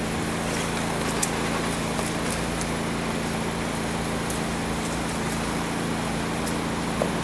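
Steady mechanical drone with a constant low hum under an even background noise, unchanging throughout, with a few faint high ticks.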